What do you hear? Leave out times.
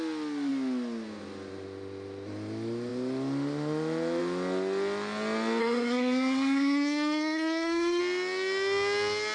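2008 Kawasaki ZX6R's inline-four engine, through an Akrapovic slip-on exhaust with the catalytic converter removed, on a dyno.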